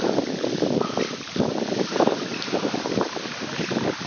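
Bicycle wheels swishing and splashing through shallow floodwater a few centimetres deep, with wind noise on the microphone.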